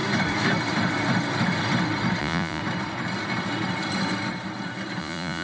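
Metal lathe taking a heavy roughing cut, the tool hogging about an eighth of an inch at a time off the cast flange of a Volvo portal-axle stub axle: a steady grinding cut with an uneven low rumble as steel chips curl off.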